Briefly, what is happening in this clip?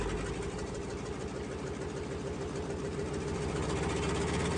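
Lisunov Li-2's Shvetsov ASh-62IR nine-cylinder radial engine running on the ground with its propeller turning.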